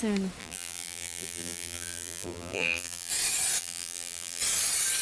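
Aerosol spray can hissing in two long bursts, with a short break between them, as it sprays the wound on a snared bear's leg.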